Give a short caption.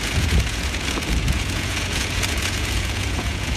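Rain falling on a car's roof and windshield, heard from inside the cabin as a steady hiss, over the low hum of the car driving on the wet road.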